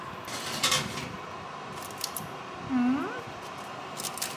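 Crisp rustling and light clicks of oven-dried apple slices and baking paper being handled on an oven tray, in a few short bursts over a steady faint hum.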